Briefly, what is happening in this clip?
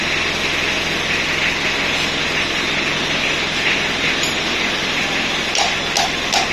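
Steady running noise of band sawmill machinery.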